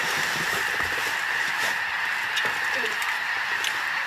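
Distant massed calling of a large flock of waterfowl, ducks and geese, blending into a steady chorus, with a faint single call about three seconds in.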